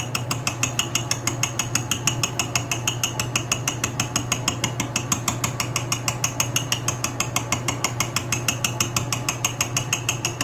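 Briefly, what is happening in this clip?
Rotating cutter on an Atlas lathe with a milling attachment, cutting bevel gear teeth with a slow feed. Each cutter tooth strikes the gear blank in an interrupted cut, giving a rapid, even ticking over the steady hum of the lathe.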